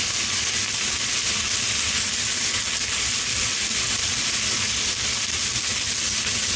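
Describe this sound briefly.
Marinated chicken drumsticks sizzling in hot oil in a pan.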